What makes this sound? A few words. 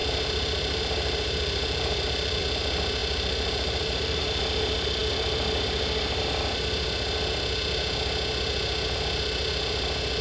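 lathe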